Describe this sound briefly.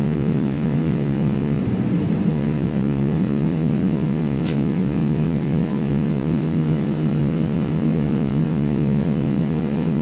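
Steady cabin noise inside an Airbus A321 on final approach: a low, even drone of the jet engine and airflow, heard from a window seat beside the wing.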